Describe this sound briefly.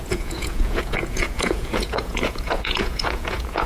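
Close-miked eating of ice cream cake: crunching and chewing with many small crisp crackles.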